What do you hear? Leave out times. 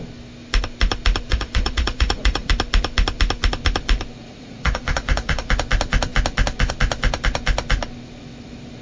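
Modded Feker IK65 mechanical keyboard with Akko POM Brown tactile switches and GMYK SA-profile ABS keycaps being typed on, a fast run of keystrokes broken by a few short pauses.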